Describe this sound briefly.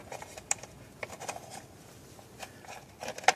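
Gloved hands handling and feeding a wire along the cowl under the hood, giving faint rustles and small clicks.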